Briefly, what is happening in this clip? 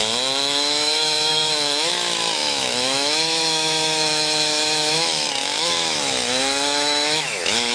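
Gasoline chainsaw crosscutting through a redwood log, the engine note rising and falling as the chain bogs down in the cut and picks up again.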